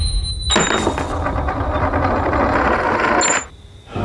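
A sharp crack about a second in as a revolver bullet hits a brittle counterfeit coin, followed by the fragments clinking and rattling across the table. Near the end a last click, then the sound cuts off suddenly.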